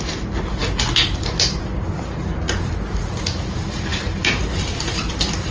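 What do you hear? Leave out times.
Disposable examination gloves being pulled onto the hands: soft rubbery rustling with scattered small snaps and ticks.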